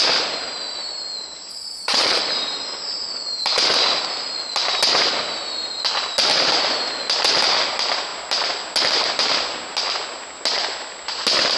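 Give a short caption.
Aerial fireworks display: a rapid, irregular series of bangs and crackling bursts, with several short whistles that fall in pitch.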